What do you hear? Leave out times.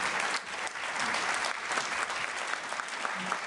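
A group of people applauding.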